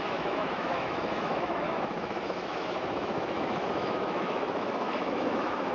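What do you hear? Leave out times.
A single-rotor helicopter flying overhead, its engine and rotor making a steady, unbroken noise.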